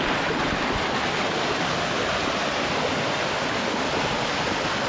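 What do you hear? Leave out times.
Steady rushing of a small waterfall and the shallow stream below it running over rocks.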